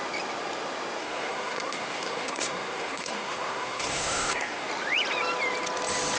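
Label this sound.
cordless drill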